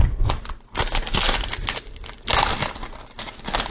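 Foil wrapper of a trading-card pack crinkling as gloved hands handle it, in a few short, faint bursts.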